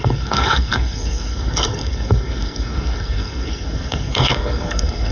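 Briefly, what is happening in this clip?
A ladle scooping curry and knocking and scraping against an earthenware dish: a few scattered soft clicks and wet scoops.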